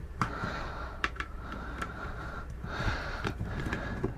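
A few small, irregular plastic clicks and taps as the hinge covers on a hair straightener's plastic casing are worked loose by hand.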